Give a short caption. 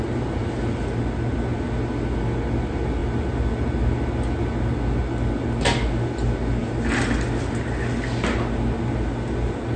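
Steady low background hum, with occasional sharp metal clinks from tools on the Caterpillar 3176 timing gear train.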